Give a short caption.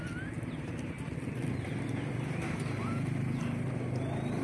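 Outdoor background.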